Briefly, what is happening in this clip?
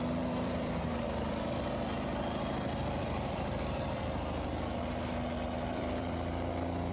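A boat engine running steadily over the churning rush of water pouring through an opened sluice gate; the engine's pitch shifts slightly a couple of times.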